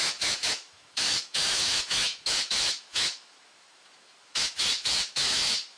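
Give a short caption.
Compressed-air blow gun on an air compressor hose, blowing dust out of a desktop PC case in short bursts.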